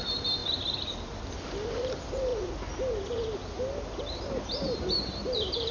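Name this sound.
pigeon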